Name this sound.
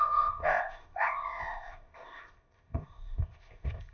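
dog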